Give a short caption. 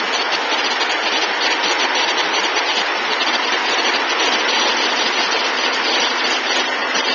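Multi-head commercial embroidery machines running, their needle heads stitching in a dense, steady mechanical clatter.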